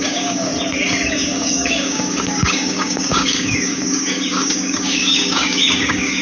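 Rohu fish being scaled against a boti blade: scattered scraping clicks as the scales come off, with a sharp knock about two seconds in. Birds chirp throughout over a steady low hum.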